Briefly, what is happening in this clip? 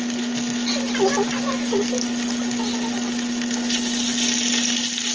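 Skinless longganisa sausages sizzling as they fry in oil in a nonstick pan.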